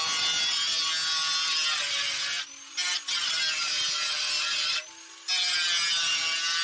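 An angle grinder with a metal-cutting disc cuts through the rusty sheet-steel body of an old wood stove: a loud, steady high whine with a grinding rasp. It drops away briefly twice, about two and a half and five seconds in.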